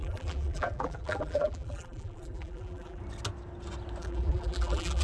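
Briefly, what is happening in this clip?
Pieces of scrap wood knocking and scraping against each other and the clay walls inside a ceramic tandoor as they are shifted by hand.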